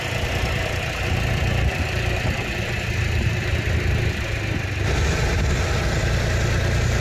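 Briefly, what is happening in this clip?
Tractor engine idling steadily, a continuous low hum.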